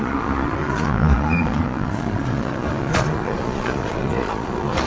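An old pub's front door being opened and walked through: a few sharp clicks and knocks of the latch and door over a steady low rumble.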